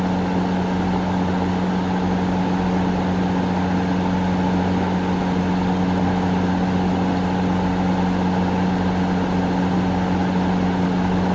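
A steady low mechanical hum, even and unchanging, with a constant drone of several fixed tones.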